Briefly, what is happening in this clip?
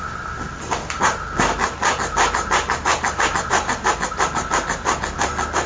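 Wet squelching as oil is squeezed from a plastic bottle into oil-soaked hair.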